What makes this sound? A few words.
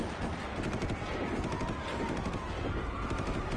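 arcade game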